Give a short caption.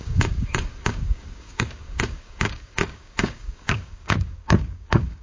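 A tool striking again and again with sharp blows: a few uneven strikes.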